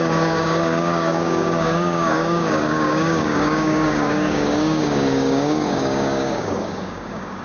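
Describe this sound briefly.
Diesel engine of a tracked logging skidder revving up.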